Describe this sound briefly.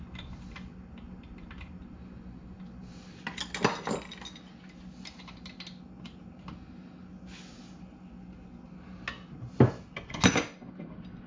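Steel hand tools clinking and clattering on a wooden workbench as wrenches and a thread tap are picked up, used and set down.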